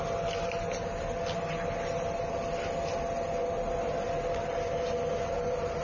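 Drone Power electric-scooter battery charger running under load, its cooling fan giving a steady hum.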